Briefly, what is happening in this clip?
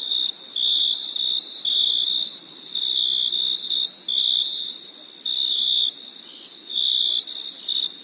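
Cricket chirping.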